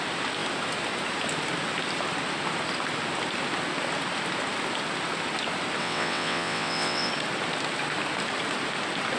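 Steady rain falling: an even hiss with scattered faint drop ticks.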